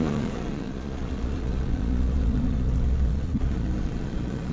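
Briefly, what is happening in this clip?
A Jeep's engine running at low revs on an off-road trail.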